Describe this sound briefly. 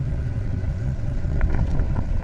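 A fishing boat's engine running with a steady low rumble.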